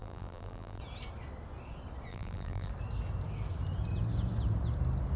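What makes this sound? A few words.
bird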